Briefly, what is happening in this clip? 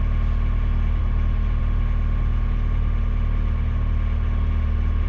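Bobcat skid-steer loader's diesel engine idling steadily while still cold after a hard cold start, heard from inside the cab.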